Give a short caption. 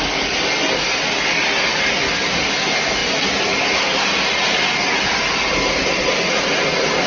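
Electric dog grooming clippers running steadily, buzzing and hissing as they cut through the coat.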